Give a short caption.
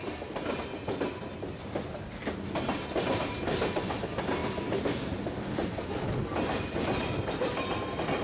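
Freight cars of a manifest train (tank cars, covered hoppers, boxcars) rolling past close by, their steel wheels clattering over the rail joints in a continuous run of clicks over a steady rumble.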